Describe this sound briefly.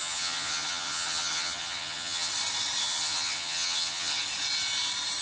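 Handheld electric angle grinder with a flap disc grinding the weld seam on the inside of a steel wheel rim: a loud, harsh rasping hiss that wavers as the disc is pressed and moved around the rim.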